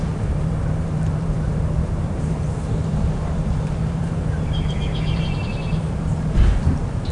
Topsail Island - A Good Life
A family's conversation is interrupted by hunters.
NC, USA, 23 December 2017, 10:42